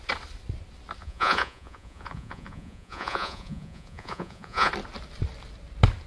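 Long-poled oil palm harvesting sickle (egrek) pulled through the base of a palm frond in short rasping cutting strokes, about one every one to two seconds. A single sharp knock near the end is the loudest sound.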